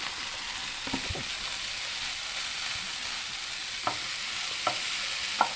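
Sizzling in a non-stick frying pan as sliced button mushrooms are tipped in from a plate and stirred into an onion-tomato masala with a spatula. A few short scrapes of the spatula on the pan come in the second half.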